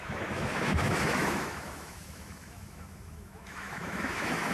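Sea waves washing onto a sandy beach, a wash that swells and fades, then builds again near the end, with wind buffeting the microphone.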